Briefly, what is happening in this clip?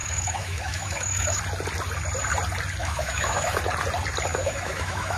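Shallow stream trickling steadily over pebbles and gravel.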